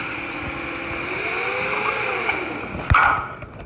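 Kato N-scale model locomotive's small motor whining faintly, its pitch rising and falling gently for a couple of seconds. A single sharp knock about three seconds in, followed by a few light clicks, after which the whine fades.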